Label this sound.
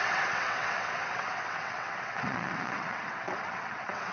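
frying food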